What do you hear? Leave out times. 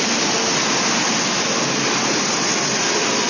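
PLGR-150 plastic granulator line running: a loud, steady mechanical rush with no clear rhythm or separate knocks.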